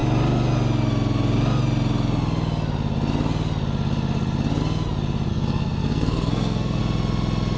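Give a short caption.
Engine of a motorized shed mover running.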